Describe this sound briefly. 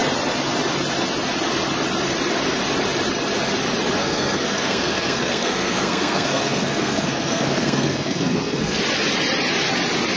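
Jet engines of a US military transport plane running as it rolls down the runway, heard as a loud, steady roar mixed with rushing wind on the phone's microphone.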